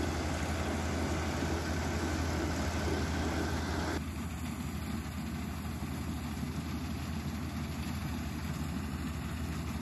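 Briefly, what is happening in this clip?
Paddy combine harvester running at work: a steady, loud engine and machinery drone with a strong low hum.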